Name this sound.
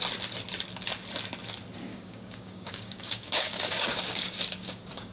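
card pack wrapper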